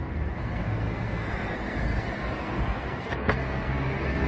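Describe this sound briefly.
Street traffic.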